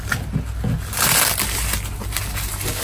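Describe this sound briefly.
Plastic bubble wrap crinkling and rustling as hands pull it out of a cardboard box, with irregular crackles.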